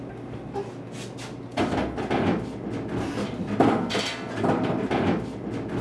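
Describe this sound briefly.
Scuffling.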